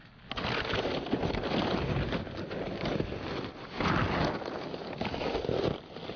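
Crinkling plastic wrap and shifting cardboard as a gloved hand rummages through dumpster trash, starting about half a second in with uneven louder rustles.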